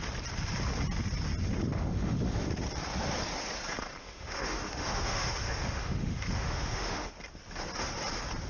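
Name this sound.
skiing wind noise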